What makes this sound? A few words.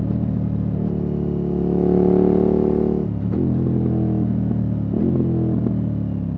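motorcycle engine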